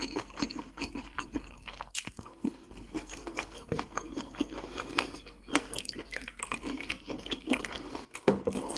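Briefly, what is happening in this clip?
Close-miked chewing of food, a dense run of small wet mouth clicks and bites, with a few brief pauses.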